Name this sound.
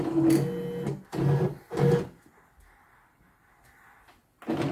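embroidery machine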